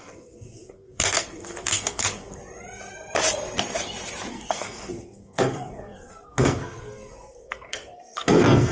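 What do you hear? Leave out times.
Knocks and clicks of a plastic handheld multimeter being handled and set against a workbench.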